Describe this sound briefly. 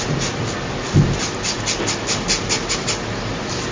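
Shavette razor blade scraping stubble off a gel-covered scalp.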